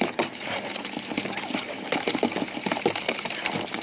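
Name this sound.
spoon stirring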